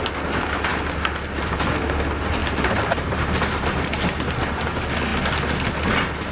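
Freshly caught skipjack tuna thrashing and splashing in a bin of water and slapping their tails against the deck, a dense run of wet slaps and splashes over a steady low hum.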